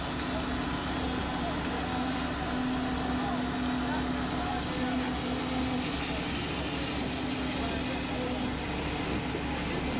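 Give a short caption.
Construction machinery engine running steadily with a constant low hum, with workers' voices in the background.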